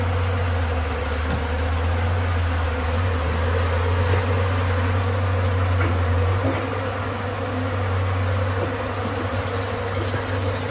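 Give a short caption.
Honeybees buzzing as a swarm around their nest while the comb is pulled out, over a steady low hum.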